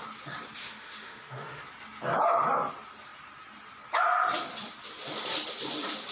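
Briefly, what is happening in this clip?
A pet dog barking during play.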